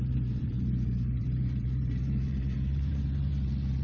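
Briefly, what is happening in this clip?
Tractor engine running at a steady speed: an even, low drone that holds the same pitch throughout.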